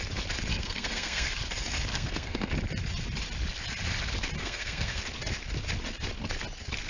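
Mountain bike rolling fast downhill over dry fallen leaves: wind buffeting the camera microphone, tyres crunching through the leaf litter, and frequent small knocks and rattles from the bike over roots and rocks.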